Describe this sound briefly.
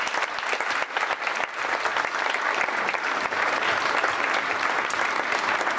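Audience applauding.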